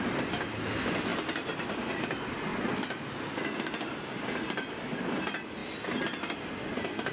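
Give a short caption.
Freight train cars rolling past, a steady rumble of wheels with clickety-clack on the rails.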